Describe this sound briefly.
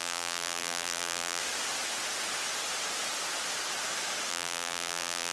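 Mountain water rushing steadily: a constant, even hiss of falling and running water with no breaks or changes.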